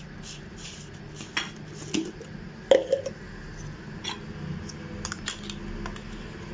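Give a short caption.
Irregular clinks and taps of a metal utensil against a bowl while handling a freshly ground egg-and-herb mixture, over a low steady hum.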